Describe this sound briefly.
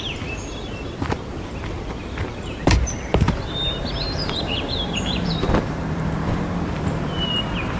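Forest ambience with birds chirping and a few sharp knocks.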